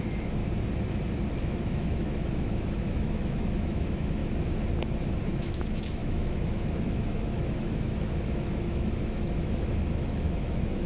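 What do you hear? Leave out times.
Scania Citywide 12LF CNG bus's rear-mounted OC09 gas engine and drivetrain running steadily under way, heard from inside the passenger cabin as a constant low drone with road noise.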